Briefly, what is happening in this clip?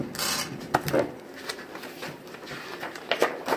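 M&M's candies clicking and rattling on a glass tabletop as they are poured out and spread by hand: scattered, irregular small ticks.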